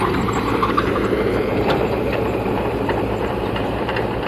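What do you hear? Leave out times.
Diesel engine of a Cat E120B hydraulic excavator running steadily under digging load, with metallic rattle and clank from the machine.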